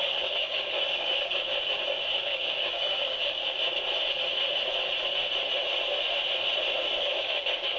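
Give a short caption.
Spirit box sweeping through radio stations: a steady rush of static with a fast, choppy flutter.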